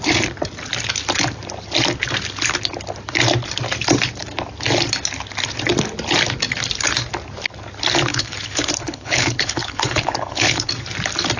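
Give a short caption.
Hands squeezing and kneading a glittery clear slime in a glass bowl, with dense wet squelching and crackling.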